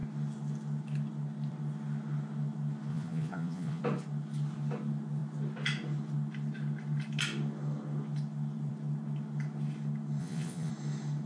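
A few small, sharp metal clicks and taps as the float and float pin of a motorcycle carburettor bank are handled and fitted by hand, over a steady low hum.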